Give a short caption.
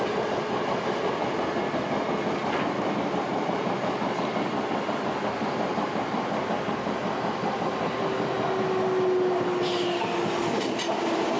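Odakyu 1000 series electric train heard from inside the passenger car while running: a steady rolling noise of wheels on rails.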